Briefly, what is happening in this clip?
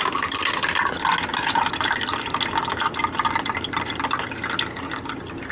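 Drink trickling from the spout of a 1993 Mattel Happy Meal Magic Drink Fountain toy dispenser into a small paper cup.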